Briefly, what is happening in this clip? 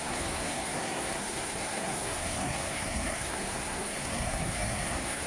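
Rushing whitewater of a rocky mountain stream.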